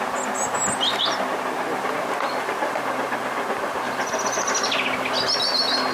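Steam locomotive approaching along the line, a steady distant running noise slowly growing louder, with small birds chirping several times over it.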